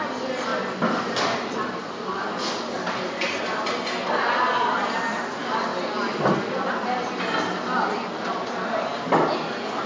Element 93 Cafe is a food service option for the SUNY New Paltz community. The recording was taken using a Snowball condenser microphone and edited using Garage Band on a MacBook Pro. The recording was taken during a busy time of day